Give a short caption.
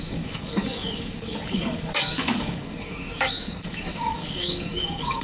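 Metal spatula scraping and stirring chicken curry in a stainless steel bowl.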